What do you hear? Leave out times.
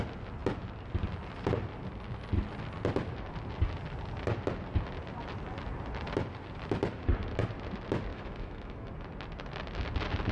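Aerial fireworks display heard from a few hundred yards away.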